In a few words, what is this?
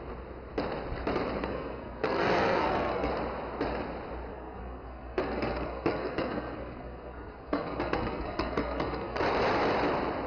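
fireworks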